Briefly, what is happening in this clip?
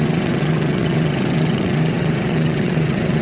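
An engine running steadily at a constant speed, loud and even throughout.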